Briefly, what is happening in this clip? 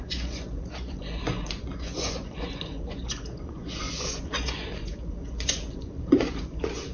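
A person chewing food close to the microphone.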